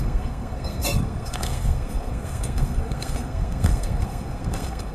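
Water sprinkled into a stainless steel bowl of flour, then a hand rubbing and mixing the damp flour, with a few sharp metallic clinks against the steel bowl, the loudest about a second in.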